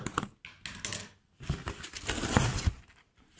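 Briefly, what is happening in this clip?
A blade slicing through packing tape and cardboard on a shipping box, with irregular scraping, tearing and clicks.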